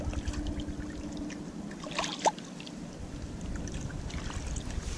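Shallow pond water trickling and lapping around hands holding a tarpon in the water to revive it, with a few small splashes about two seconds in.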